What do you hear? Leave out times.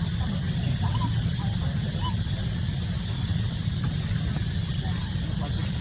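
Steady high-pitched insect drone in tropical forest, over a low rumble.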